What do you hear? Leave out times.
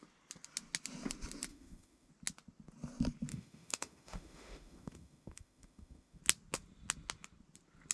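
Small wood campfire of split logs and kindling crackling as it catches, with many irregular sharp snaps and pops.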